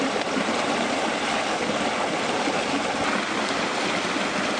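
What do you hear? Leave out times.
Stream rushing over rocks: a steady, even rush of flowing water.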